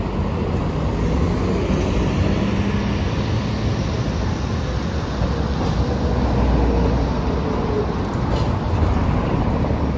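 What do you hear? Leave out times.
Hiroshima streetcar 809 rolling past close by.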